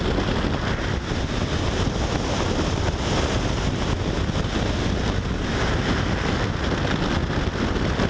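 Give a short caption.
Steady, loud wind rushing over the microphone of a camera riding on a Yamaha FJR1300AE touring motorcycle at road speed, with the bike's running engine and tyre noise beneath it.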